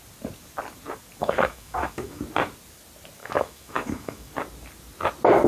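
Close-miked chewing of a mouthful of edible chalk: a string of short, irregular wet crunches and mouth clicks, the loudest about five seconds in.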